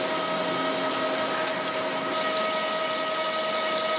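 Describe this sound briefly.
Vertical turning center cutting SCM430 steel with carbide insert tools: a steady machine whine over a hiss of cutting noise.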